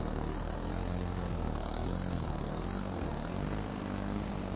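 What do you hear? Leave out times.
120-size nitro glow engine of an RC model airplane running at low throttle, heard up close on board with its propeller spinning.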